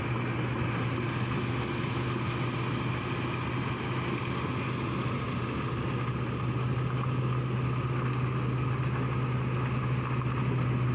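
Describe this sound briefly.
Crown MCH PJ-2000 Star combine harvester running steadily under load as it cuts and threshes standing corn: a constant engine drone with machinery noise over it.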